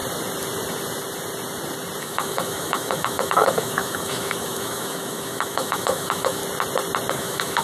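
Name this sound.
menu clicks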